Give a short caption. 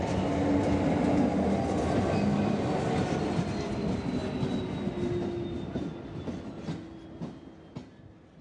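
Freightliner Class 66 diesel locomotive hauling a freight train.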